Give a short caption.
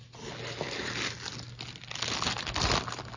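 Clear plastic zip-top bags crinkling and rustling in fits and starts as they are handled.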